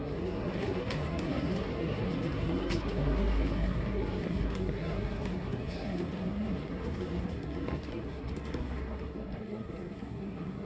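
Scania N230UD double-decker bus's diesel engine running as the bus drives along, heard from the upper deck: a steady low rumble with a faint whine that slowly falls in pitch, swelling about three seconds in and then easing off, with a few light rattles.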